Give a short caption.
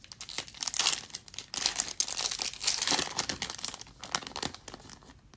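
Foil wrapper of a Panini Prizm football card pack crinkling and tearing in irregular bursts as it is worked open by hand, with some struggle to get it open.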